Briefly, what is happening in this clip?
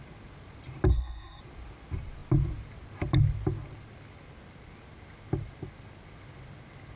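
Kayak hull knocked and slapped at irregular intervals, about eight sharp thumps with a short low ring.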